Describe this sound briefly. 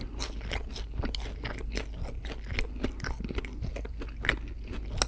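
Close-miked chewing with many irregular crunches as crisp fried breakfast food is bitten and eaten: cinnamon-sugar donut sticks and a hash brown.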